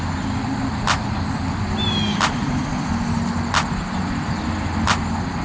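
Four sharp ticks evenly spaced about 1.3 seconds apart, with a short high chirp about two seconds in, over a steady low rumble.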